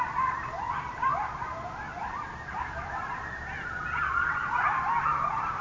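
A chorus of many animals calling at once: short, rising calls that overlap continuously and grow louder about four seconds in.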